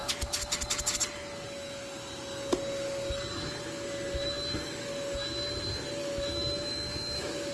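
Electrolux upright vacuum cleaner running steadily with a constant motor whine. A quick run of clicks plays over it in the first second or so, and a single knock comes about three seconds in.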